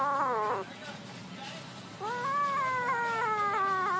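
Young kitten crying: two long, wavering wails. The first falls in pitch and trails off about half a second in; the second starts near the middle, rises, then slowly sags and lasts nearly three seconds.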